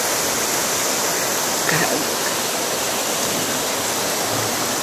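Shallow stream running over rocks and stones, a steady even rush of water.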